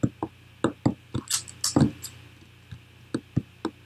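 A series of small, irregular clicks and taps, with two short hissy bursts a little past halfway, in a quiet room.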